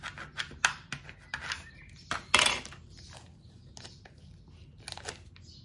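Adhesive craft vinyl and its transfer tape being handled, rubbed down and peeled by hand: scratchy rubbing and small ticks, with one louder tearing rasp about two and a half seconds in.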